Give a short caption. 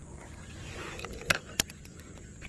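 Handling noise close to the microphone: scattered clicks, taps and rustles as the bow and phone are moved.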